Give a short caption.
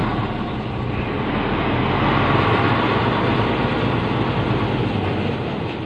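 Truck engine running as the truck creeps forward, heard from inside the cab.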